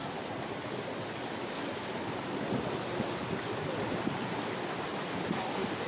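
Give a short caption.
Steady rushing and swishing of floodwater churned up as a vehicle wades along a flooded road.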